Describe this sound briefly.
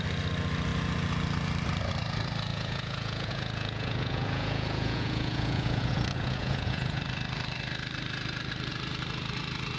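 John Deere lawn tractor's engine running as it is driven over rough dirt ground, its pitch rising and falling with the throttle.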